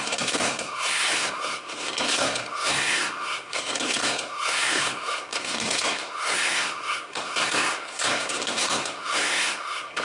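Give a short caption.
LEGO SPIKE Prime robot solving a Rubik's Cube: its motors whir in short, repeated runs as the arm tilts the cube and the turntable twists it, with frequent plastic clacks and knocks from the cube and the LEGO parts.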